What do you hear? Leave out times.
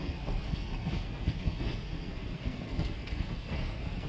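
ICF passenger coaches of an Indian Railways express rolling past on the track: a steady rumble of wheels and bogies, with scattered sharp clicks and clacks as the wheels run over rail joints.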